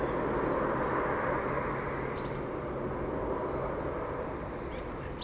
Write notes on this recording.
Un rossignol chante dans un buisson entre la voie ferrée et les bords du lac du Bourget nullement effrayé par les passages de trains. Circulation des véhicules, sur la RD991 quelques instants laissés à l'expression naturelle.